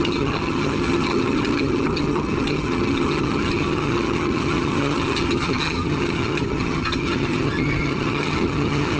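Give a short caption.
Liebherr R 930 crawler excavator travelling on its steel tracks: a steady, loud diesel engine rumble with frequent short clicks and clanks from the track links.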